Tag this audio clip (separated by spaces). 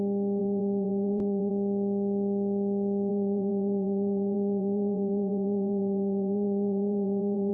experimental pm sam